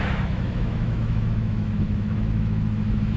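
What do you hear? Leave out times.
Off-road 4x4's engine running at low revs as it crawls over slickrock, a steady low rumble that rises and falls in pitch now and then, with faint voices over it.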